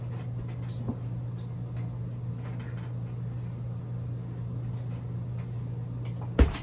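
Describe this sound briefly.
Kicks striking a heavy bag.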